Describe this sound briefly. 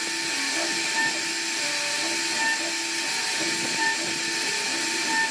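CNC router spindle running and cutting wood.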